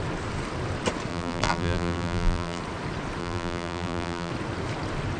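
Steady outdoor rushing noise, with a couple of light clicks about a second and a second in from eating off a metal tray.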